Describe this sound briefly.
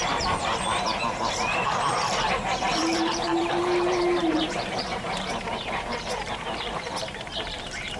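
A flock of grey domestic geese honking and gabbling, many short overlapping calls without a break.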